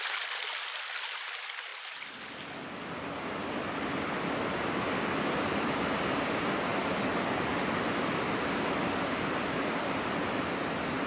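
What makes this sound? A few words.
stream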